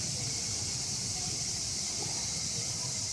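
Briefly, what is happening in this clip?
Steady high-pitched drone of cicadas in summer trees, unchanging throughout, over a low steady rumble from a freight train of container wagons passing in the distance.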